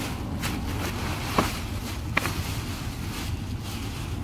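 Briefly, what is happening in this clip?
Thin plastic trash bags crinkling and rustling as hands dig through them.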